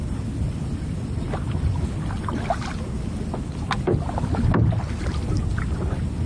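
Canoe paddling on calm water: paddle strokes dipping and splashing with small drips, over a low steady rumble. Two louder splashes come about three and a half and four and a half seconds in.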